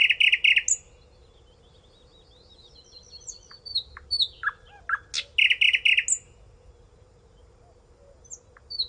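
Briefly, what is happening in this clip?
Nightingale singing.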